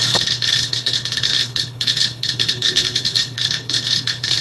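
GQ GMC-300E+ Geiger counter clicking rapidly and irregularly, one click per detected particle, at a rate of about 1,500 counts per minute from a radioactive source held close to its Geiger–Müller tube.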